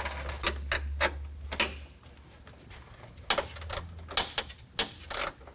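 Ratcheting wrench clicking in short, uneven runs as an 8 mm nut is loosened on a bumper fastener bolt.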